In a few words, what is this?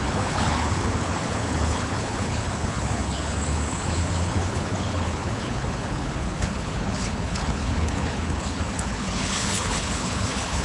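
traffic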